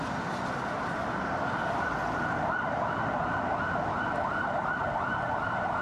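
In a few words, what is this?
siren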